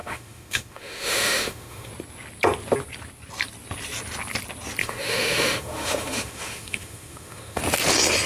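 Close-up mouth sounds of a person eating rice and boiled pork by hand: chewing with wet lip smacks and sharp clicks. Three longer breathy, hissing sounds come about one and a half, five and a half and eight seconds in.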